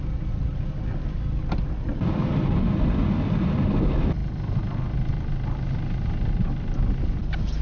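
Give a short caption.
A sailboat's inboard engine idles with a steady low rumble.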